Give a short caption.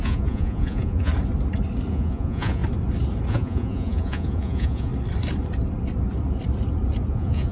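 A fork clicking and scraping against a takeout salad container, with chewing, in short scattered clicks over a steady low hum inside a vehicle cabin.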